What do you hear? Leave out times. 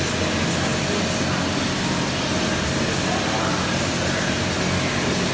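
Steady factory background noise: a constant low machinery hum under an even hiss, with no separate strikes or changes.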